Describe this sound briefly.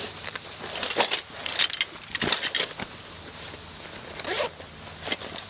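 A fabric chef's roll being unfastened and unrolled by hand: rustling cloth with a string of sharp scrapes and clicks, and small metal tools clinking inside.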